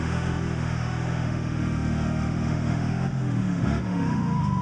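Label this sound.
truck engine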